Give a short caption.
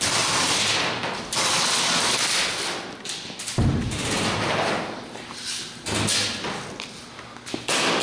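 Repeated bursts of loud rustling and handling noise on a handheld camera's microphone as its holder moves through the arena.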